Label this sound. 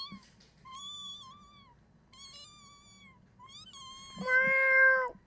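cat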